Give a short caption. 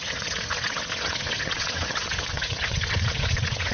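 Whole chicken frying in hot oil in a wok over a wood fire.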